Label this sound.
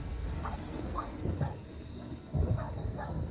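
dog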